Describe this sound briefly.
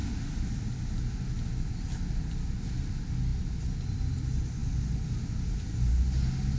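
Street traffic: a steady low rumble.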